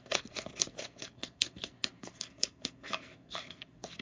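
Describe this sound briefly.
Small plastic spatula scraping wet cake batter out of a plastic mixing bowl.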